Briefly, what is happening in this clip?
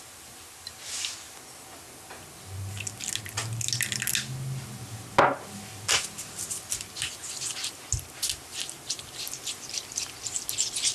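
Cream cheese and lemon juice being mixed in a glass bowl.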